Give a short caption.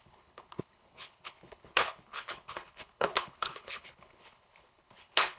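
Plastic prying tool scraping along the seam of a Dell Inspiron 15-5000 laptop's base cover, with irregular sharp plastic clicks as the cover's snap clips work loose.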